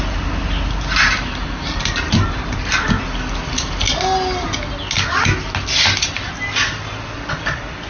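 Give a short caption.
Kitchen knife scraping and clicking on a whole rockfish and a plastic cutting board, in faint, irregular short strokes, as the fish is cleaned for its gills and guts to be removed.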